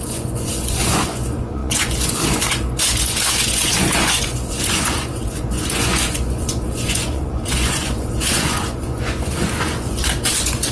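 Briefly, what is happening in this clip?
Hands kneading raw ground beef with broken wheat crackers, with irregular crunching and crackling as the cracker pieces are crushed into the meat and the foil lining the pan crinkles. A faint steady low hum lies underneath.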